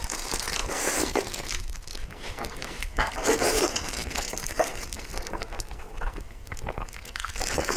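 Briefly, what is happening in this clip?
Close-miked eating of braised pork knuckle: biting and tearing the soft, sauce-coated meat off the bone and chewing it, with many small wet, sticky clicks.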